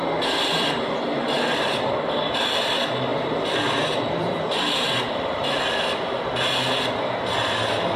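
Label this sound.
model locomotive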